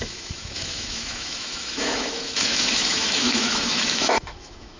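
Oil tempering of lentils, nuts, chillies and curry leaves, with lemon juice added, sizzling and bubbling in a non-stick kadai. The sizzle grows louder about two and a half seconds in, then cuts off suddenly near the end.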